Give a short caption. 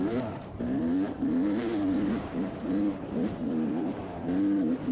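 Dirt bike engine revving up and down continually as it climbs a snowy trail.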